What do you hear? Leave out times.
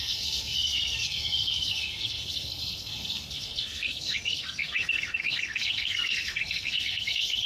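A colony of baya weavers chattering and chirping around their hanging nests.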